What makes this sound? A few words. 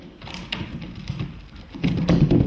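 impacts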